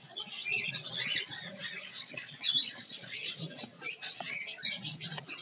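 A flock of cockatiels chattering: a dense, unbroken run of short, high, scratchy chirps and squawks from many birds at once.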